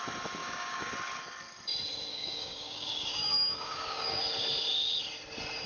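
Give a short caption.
1928 American Tool 36-inch bandsaw running steadily, its blade cutting through an ash spoon blank in stretches.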